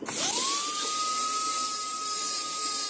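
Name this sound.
rotary tool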